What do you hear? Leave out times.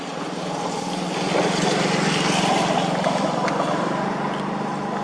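An engine running at a distance over a steady outdoor hiss.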